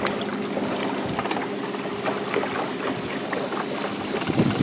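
Electric bow-mounted trolling motor humming steadily as a small fishing boat moves slowly across the lake, with water and wind noise around it. A gust of wind buffets the microphone near the end.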